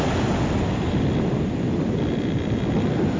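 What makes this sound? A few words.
jet engine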